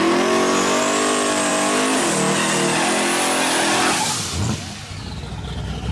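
Twin-turbo V8 of a box Chevy Caprice drag car running loudly as it rolls past at low speed, with a high whine from the turbos rising over the engine note. About three and a half seconds in it drops away sharply as the car moves off, and a low steady hum builds near the end.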